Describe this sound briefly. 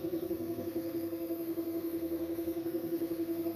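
Air spray gun hissing as it sprays paint onto a motorcycle wheel rim.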